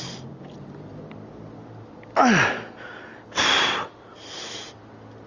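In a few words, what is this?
human breathing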